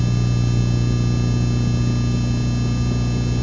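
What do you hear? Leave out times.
Steady low electrical hum with faint hiss and nothing else, the background noise of a silent home-movie film transfer.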